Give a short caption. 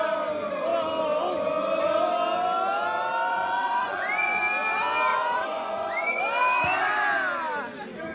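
Football crowd singing and chanting together, many voices holding and sliding long notes.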